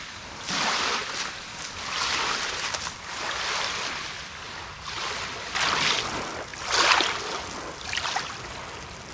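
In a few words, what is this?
waves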